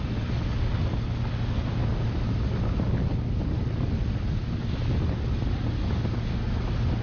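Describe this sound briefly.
Motorboat engine running steadily under way, a constant low hum, with wind rushing over the microphone and water washing past the hull.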